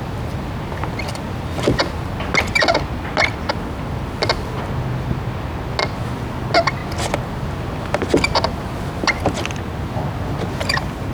Sound effects > Natural elements and explosions
WOODFric-XY Zoom H4e Creaks of planks SoAM Sound of Solid and Gaseous Pt 1 Construction site
There is one sound of my first test field recording Library "Sound of Solid and Gaseous Pt.1" with Zoom H4e and Contact mic by IO Audio. Wish it will be useful! Record_by_Sound_of_Any_Motion SoAM